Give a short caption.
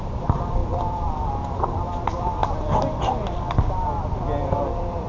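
Basketball bouncing on a hard court.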